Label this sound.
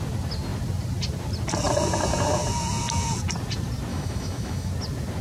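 zoom motor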